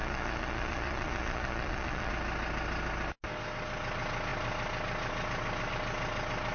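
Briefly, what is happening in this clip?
Massey Ferguson 2435 tractor's diesel engine idling steadily.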